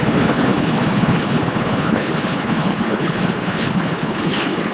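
Outdoor ambience: a continuous, steady high-pitched insect drone over a low, even background hiss.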